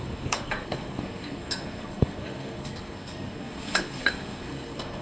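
Several light, scattered clicks and taps, a second or two apart, over a quiet room background.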